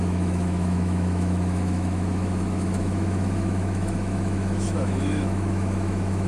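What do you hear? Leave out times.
Car engine running steadily with a low drone, heard from inside the cabin.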